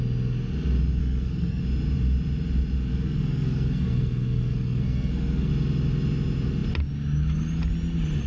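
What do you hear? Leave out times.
Diesel drag truck heard from inside the cab.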